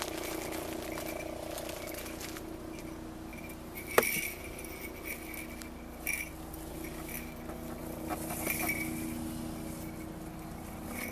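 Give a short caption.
Small bells on a cat's tinsel collar jingling now and then as the cat moves.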